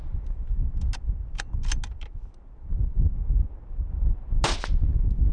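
Two shots from a 17 HMR rifle about five seconds apart, each a sharp crack with a short ringing tail, with a few light clicks between them. Wind rumbles on the microphone throughout.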